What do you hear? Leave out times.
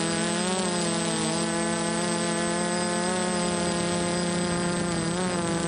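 DJI F330 quadcopter's four electric motors and propellers buzzing in flight, heard up close from the camera on the craft.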